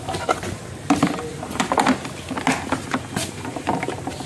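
Light clicks and knocks of a used rice cooker being handled, about half a dozen separate ones, the sharpest a little after two seconds in.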